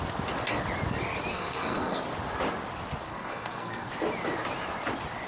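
Small songbirds singing faintly: runs of quick, high repeated notes, one spell in the first half and another in the second, with a few soft clicks.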